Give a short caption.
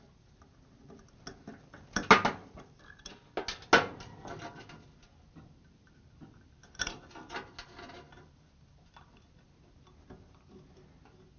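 Scattered light clicks and metal taps as a flat-blade screwdriver works the igniter wire terminals off gas burner heads and the burner heads are handled.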